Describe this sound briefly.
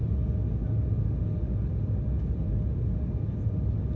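Loud, steady cabin noise inside an Embraer 175 jet airliner on descent: its General Electric CF34 turbofan engines and the airflow make a constant low rumble, with a faint steady hum over it.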